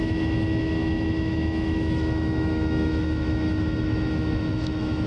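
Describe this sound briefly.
Cabin noise of a Boeing 737-900ER airborne after takeoff, heard from a window seat beside the wing. Its CFM56-7B turbofan engines run steadily at high power.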